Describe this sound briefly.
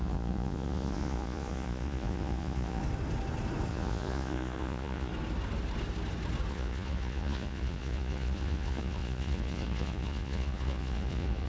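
Heritage main-line diesel locomotives running close by.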